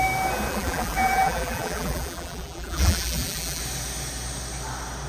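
Subway train door-closing chime sounding twice, then the sliding doors running shut and closing with a thump about three seconds in, over the steady hum of the stopped train.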